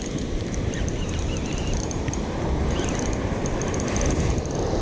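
Spinning fishing reel cranked steadily to wind in a hooked fish, over a constant rumble of wind and surf.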